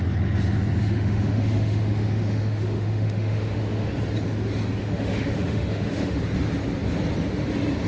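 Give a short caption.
BNSF diesel freight locomotives sounding their air horn for a road crossing.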